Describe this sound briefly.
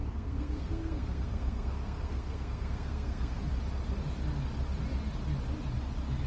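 Steady low engine rumble of a Mercedes-Benz Sprinter van, heard from inside its cabin while the van sits running.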